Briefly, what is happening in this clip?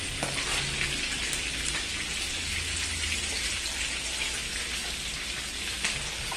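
Chicken pieces frying in oil in a frying pan, a steady sizzle throughout.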